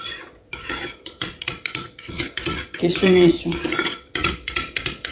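Cutlery and dishes clinking at the table: many short, irregular knocks and clinks of spoons and forks against plates and bowls.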